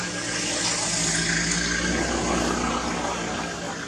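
A steady engine drone passing by, growing louder toward the middle and fading near the end.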